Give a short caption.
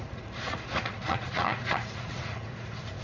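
A soap-laden sponge squeezed and wrung by gloved hands in foamy, sudsy water.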